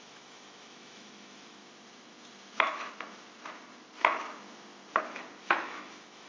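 Kitchen knife chopping on a cutting board: a few separate sharp strokes, irregularly spaced, beginning about halfway through, with some fainter taps between them.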